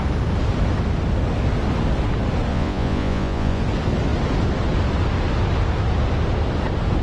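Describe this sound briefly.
Kadiyanlena waterfall rushing: a steady, even roar of falling water.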